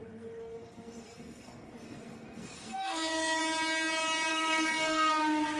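An Indian Railways WAP-4 electric locomotive's air horn sounding one long, loud blast as the express runs past the platform, starting about two and a half seconds in and held to the end, its pitch sinking slightly as the locomotive passes.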